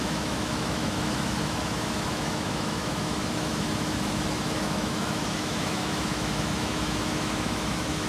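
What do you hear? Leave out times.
Diesel engines of asphalt paving machinery running steadily, with a few steady humming tones.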